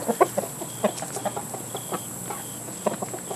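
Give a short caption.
Flock of domestic chickens, hens and roosters, clucking and calling on and off.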